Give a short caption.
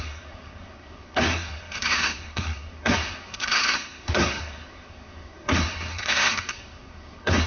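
Aerial fireworks bursting overhead.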